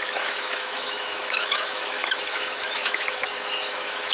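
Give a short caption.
Metal cutlery clinking and scraping against a plate while eating, in scattered sharp ticks.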